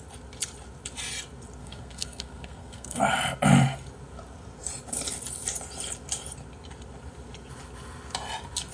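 Eating sounds: a metal spoon clicking and scraping against a bowl, with chewing of a spoonful of jjamppong rice soup. A brief voiced sound from the eater comes about three seconds in.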